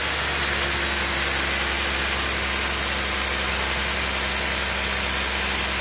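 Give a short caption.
A large log band saw running steadily as its blade rips through a big trembesi log, with a deep, even hum under a dense hiss of cutting.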